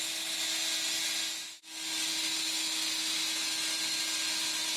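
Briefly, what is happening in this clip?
Electric drill running steadily at full speed, spinning two hookup wires into a twisted pair: an even motor whine with one constant tone.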